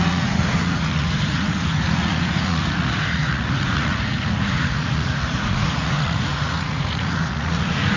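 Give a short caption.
Motocross bikes racing past on a dirt track, several engines revving at once with the pitch rising and falling as they accelerate and shift.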